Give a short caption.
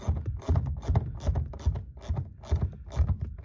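Hand ratchet wrench clicking as the seat bolts are run in and tightened.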